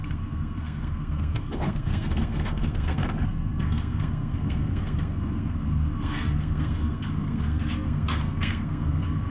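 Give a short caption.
Steady low rumble, with a few short knocks and rubs as plastic and rubber toilet pan-connector fittings are handled.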